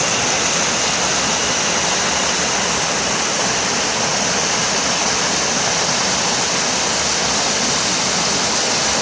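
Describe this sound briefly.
Mountain stream water tumbling over rocks in small cascades: a steady rushing and splashing.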